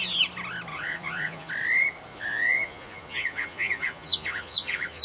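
Small birds chirping and singing: quick runs of high whistled notes, some rising and some falling, with a couple of longer rising whistles about two seconds in.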